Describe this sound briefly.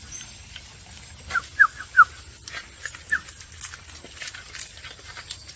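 Puppies whimpering and yelping.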